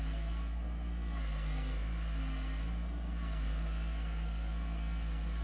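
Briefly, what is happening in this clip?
Mini excavator's diesel engine running steadily under hydraulic load as the machine works its arm and swings.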